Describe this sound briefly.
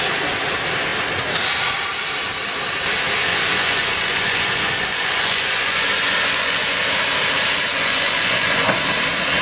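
Goods wagons rolling past with a low rumble and clatter of wheels. After a cut, steam hissing steadily and loudly from the K class 2-8-0 steam locomotive K160.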